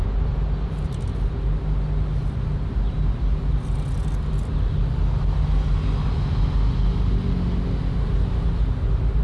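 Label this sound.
engine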